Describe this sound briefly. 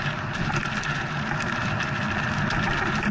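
Mountain bike riding fast down a dirt forest trail: a steady rush of tyres on dirt and wind on the microphone.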